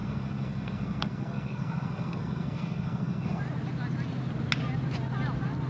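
Distant voices of players and spectators calling and chattering over a steady low hum, with two sharp knocks, the louder one about four and a half seconds in.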